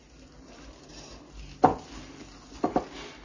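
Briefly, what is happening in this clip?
A utensil knocking and clinking now and then against a mixing bowl as milk is stirred into cake batter.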